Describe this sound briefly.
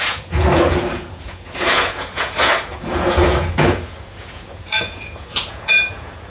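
Metal spoons clinking against a ceramic bowl as a salad is tossed.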